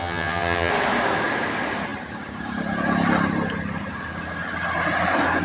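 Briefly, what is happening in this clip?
Motorbike traffic passing on a road.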